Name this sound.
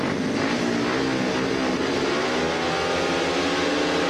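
motorcycle engine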